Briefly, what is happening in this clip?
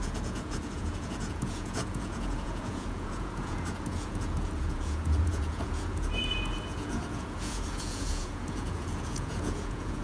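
Pen scratching faintly across paper in quick irregular strokes as cursive handwriting is written.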